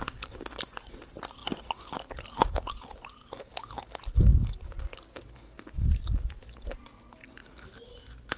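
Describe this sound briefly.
Close-miked biting and chewing of chocolate-coated bars, with crisp crackling bites and wet chewing at irregular intervals throughout.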